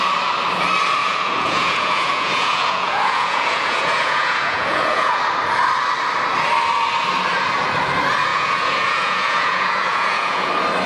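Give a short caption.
Many children's voices shouting and cheering together without a break, a dense steady wash of high-pitched voices.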